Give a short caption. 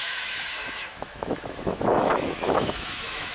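LMS Black Five steam locomotive 44932 letting off steam: hissing from its open cylinder drain cocks.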